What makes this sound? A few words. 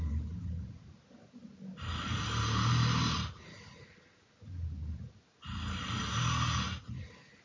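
snoring man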